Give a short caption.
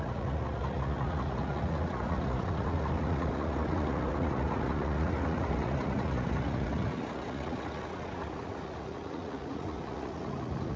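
Mack E7 inline-six diesel in a Mack Vision semi tractor (460 hp, emissions deleted) idling with a steady, even drone.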